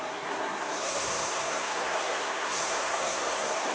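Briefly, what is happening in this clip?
Midea canister vacuum cleaner running with its floor brush on carpet.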